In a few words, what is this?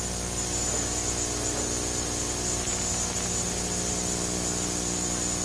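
mains hum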